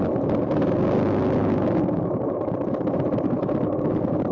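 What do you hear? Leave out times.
Yamaha XT motorcycle engine running steadily at low revs as the bike rolls slowly through snow.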